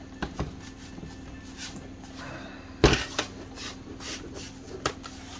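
Plastic snap-fit clips of a laptop's bottom cover being pressed into place around its edge: a handful of sharp plastic clicks, the loudest about two and a half seconds in.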